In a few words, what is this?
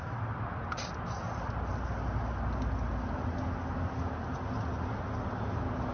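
ambient noise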